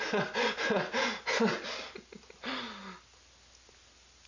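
Laughter, a run of quick laughing pulses that tails off with a falling sound about three seconds in.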